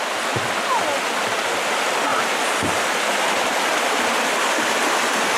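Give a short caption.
Mountain creek rushing over rocks, heard as a steady wash of water.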